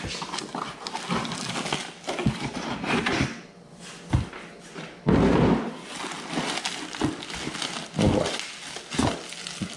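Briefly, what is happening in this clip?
Cardboard box and packaging being handled: irregular knocks and thunks of cardboard.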